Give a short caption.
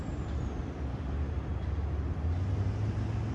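Heavy-duty tow truck's diesel engine running steadily, its note shifting up and down a few times, as it powers the boom lifting a wrecked car.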